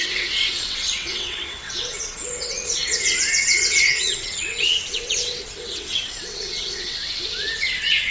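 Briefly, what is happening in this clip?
Several songbirds singing at once, a busy mix of high chirps and trills.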